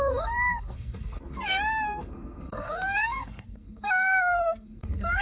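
Ragdoll cat meowing repeatedly: about six short, high-pitched meows that rise and fall in pitch, with brief pauses between them.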